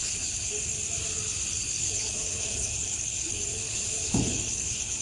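Night insects chirring in a steady, high-pitched chorus, with one soft knock about four seconds in.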